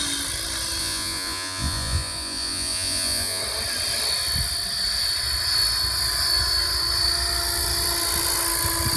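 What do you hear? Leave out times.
Radio-controlled scale model Gazelle helicopter on T-Rex 600 mechanics in flight: a steady high whine from its rotor and drivetrain that slowly swells and fades as it moves around, with occasional low rumbles underneath.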